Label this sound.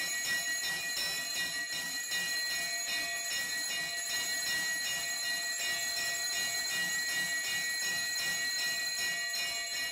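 temple bell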